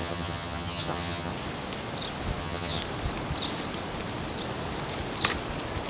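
Wood campfire crackling, with many sharp little pops scattered throughout. Short, high bird chirps come now and then in the background.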